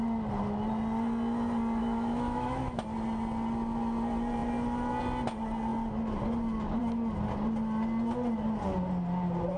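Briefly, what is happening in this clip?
Renault Clio R3 rally car's 2.0-litre four-cylinder engine running hard at high revs, heard from inside the stripped cabin.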